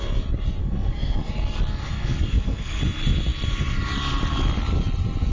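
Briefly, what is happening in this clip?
Nitro Align T-Rex 700 RC helicopter's glow engine and rotors whining in flight over a heavy low rumble.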